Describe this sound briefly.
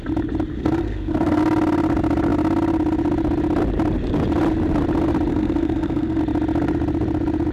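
Honda NC700's parallel-twin engine running steadily as the motorcycle rides a rough gravel track, with occasional knocks and rattles from the bumps.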